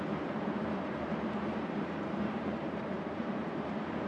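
Steady low drone of tugboat diesel engines pushing against a large warship's hull, over an even hiss of wind and rain.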